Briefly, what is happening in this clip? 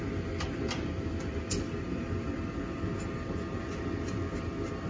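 Sharp metal clicks and clinks from a box-end wrench working the 12 mm nuts off the stock exhaust mounts.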